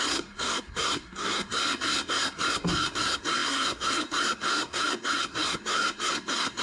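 Cordless drill drilling a hole in a boat's transom, the trigger worked in short bursts of about four a second, so the motor speeds up and slows down with each burst.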